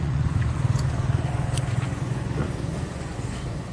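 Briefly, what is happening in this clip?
A motor vehicle's engine passing close by on the road.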